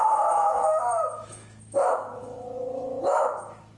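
A dog barking at a lawn worker outside, in long, drawn-out howling barks: two long calls of over a second each, then a shorter, sharper one about three seconds in.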